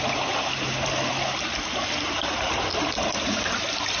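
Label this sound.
creek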